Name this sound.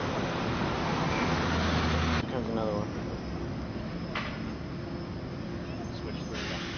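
traffic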